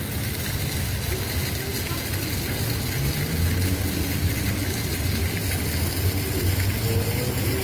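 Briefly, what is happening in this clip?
Park ambience: a steady hiss over a low rumble, with faint voices of people in the distance now and then.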